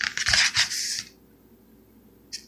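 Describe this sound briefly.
Rigid plastic card holders being handled off a stack.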